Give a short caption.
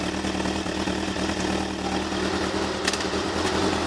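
Kawasaki Z1000 inline-four running through an aftermarket IXIL exhaust on a motorcycle dyno. It idles and the revs rise and fall gently.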